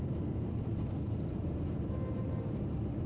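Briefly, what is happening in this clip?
NABI 45C-LFW city bus under way, heard from inside the cabin.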